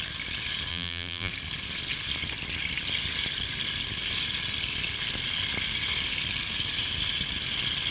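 Bamboo rain stick held on end, its beans trickling down through the pierced node walls of the dried bamboo in a steady, rain-like hiss.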